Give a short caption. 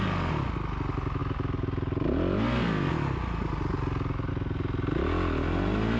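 Dirt bike engine revving up and down again and again as the throttle is worked.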